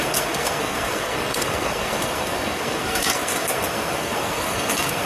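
Woven bamboo basket handled and slung onto the back: a handful of light clicks and taps of the wickerwork, the sharpest about halfway through, over a steady faint outdoor hiss.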